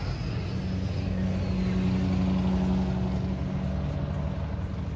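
Engine of a vehicle driving past in street traffic, getting louder for a couple of seconds and then fading as it goes by.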